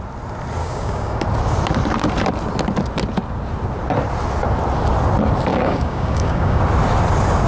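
Sharp clicks and knocks of a clear plastic storage box being handled and lifted off a table, over a low rumble that grows steadily louder.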